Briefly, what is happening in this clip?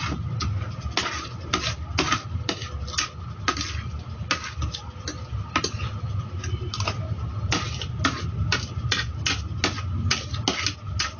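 Close-up eating sounds: a metal spoon and fork clinking and scraping on a plate, with chewing.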